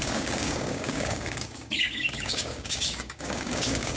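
Budgerigars flapping and fluttering their wings in a wire cage, a busy rustle that runs for about four seconds and then dies down near the end.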